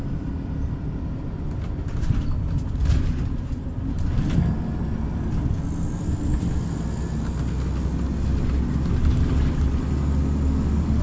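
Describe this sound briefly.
Scania OmniLink CL94UB city bus heard from inside.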